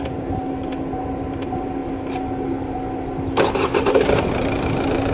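Opel 1.7 CDTI four-cylinder diesel engine (A17DTJ/A17DTR) idling steadily with a light diesel clatter. Between about three and four seconds in, a brief burst of louder, uneven noise sits over it.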